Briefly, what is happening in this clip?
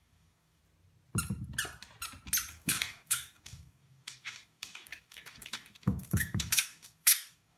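Plush turkey-leg dog toy squeaking as a corgi chomps on it: quick runs of short squeaks in three bursts, with quiet pauses between.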